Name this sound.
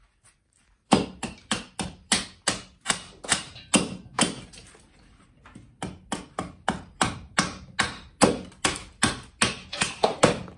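hatchet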